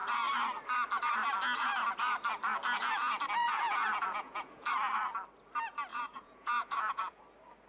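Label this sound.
goose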